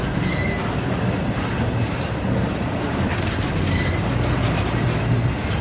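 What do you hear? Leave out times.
Empty double-stack intermodal well cars of a freight train rolling past on the main line: a steady rumble of steel wheels on rail, with a few short, high wheel squeaks.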